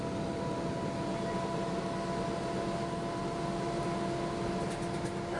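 Cabin of a 1994 TMC RTS transit bus with its Detroit Diesel Series 50 engine running: a steady drone with a few constant whining tones over it, and some light rattles near the end.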